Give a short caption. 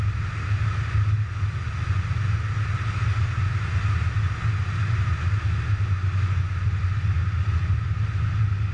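McLaren 570GT driving at a steady speed, picked up by a camera mounted outside on the car's nose: a deep, steady rumble of road and wind noise, with no revving or gear changes.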